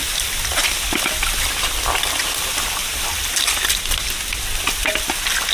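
Scattered wet slaps and clicks from hands grabbing catfish in shallow mud and the catfish flopping on it, over a steady low rumble.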